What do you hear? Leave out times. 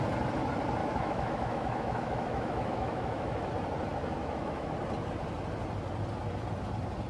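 Class 24 diesel locomotive D5054's Sulzer six-cylinder engine running as the locomotive departs.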